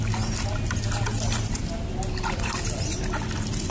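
A cow lowing: one low, steady moo lasting about a second and a half at the start, with scattered short clicks behind it.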